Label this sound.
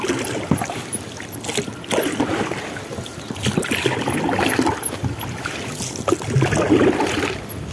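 rowing boat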